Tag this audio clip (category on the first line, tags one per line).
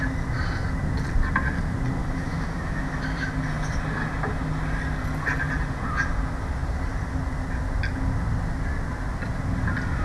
Soundscapes > Nature
alice-holt-forest
Dendrophone
field-recording
natural-soundscape
sound-installation
soundscape
phenological-recording
data-to-sound
raspberry-pi